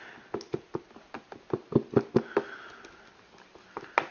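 A wooden craft stick stirring sticky PVA glue and paint in a plastic tub, tapping and scraping against the tub's sides in a run of irregular taps.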